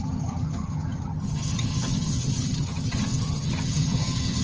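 Flatbread frying in oil in a pan, sizzling steadily, with a steady low hum underneath.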